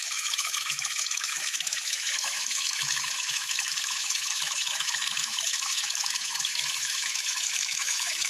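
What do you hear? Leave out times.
Village fountain's water pouring steadily from a pipe spout into a concrete trough, an even splashing trickle.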